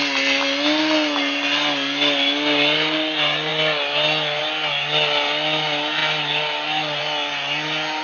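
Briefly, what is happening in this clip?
RC model airplane's motor and propeller buzzing steadily as the plane hovers nose-up in a prop hang, the pitch wavering slightly with small throttle corrections.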